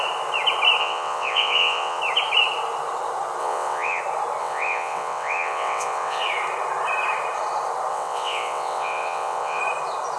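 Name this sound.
songbird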